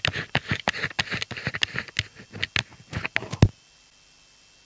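Handling noise picked up by a UHF wireless microphone: a run of irregular small clicks and rustles as the mic is moved about, ending about three and a half seconds in with one sharp knock, after which the sound cuts out to dead silence.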